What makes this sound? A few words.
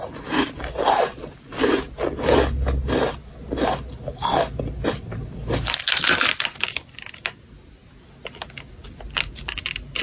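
snack chewing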